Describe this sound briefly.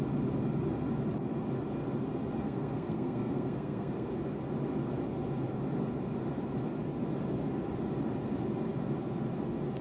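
Steady low drone of engine and airflow noise inside the cabin of a Boeing 767-400ER at cruise, with a faint steady hum above it.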